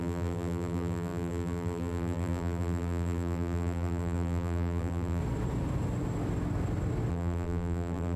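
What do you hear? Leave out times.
Ship's engine room machinery running: a loud, steady, unbroken diesel drone with a steady hum and a thin high whine over it.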